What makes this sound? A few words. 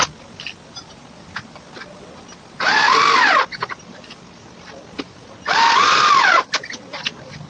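cordless drill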